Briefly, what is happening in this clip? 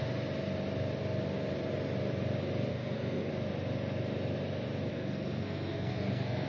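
Steady engine-like drone of running machinery, holding an even pitch.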